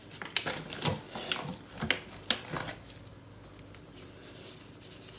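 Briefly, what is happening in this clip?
A wooden spatula stirring thick clay paste in a plastic measuring jug.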